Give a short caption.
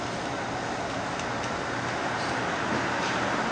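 Steady road traffic noise with a low engine hum.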